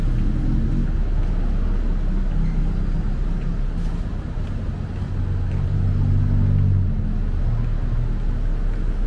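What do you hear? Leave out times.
City road traffic: a steady rumble of passing cars.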